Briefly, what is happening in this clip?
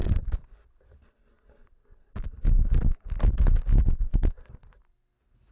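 Loud knocks and heavy thuds with some scraping and rattling.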